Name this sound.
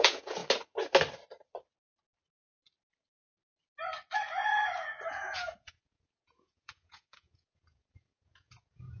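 rooster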